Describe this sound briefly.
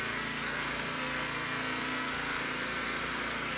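Norwood LM30 bandsaw mill's engine running steadily under load as the band blade saws through an eastern red cedar cant, with a rushing hiss of sawdust.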